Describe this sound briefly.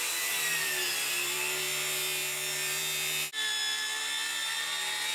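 Circular saw running and cutting along the edge of a light-coloured laminate panel, pulled backwards along a scribe line.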